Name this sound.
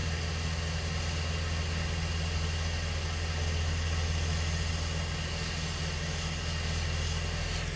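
hot air gun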